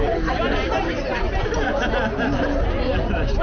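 Chatter of several people talking at once, their voices overlapping, with a steady low rumble underneath.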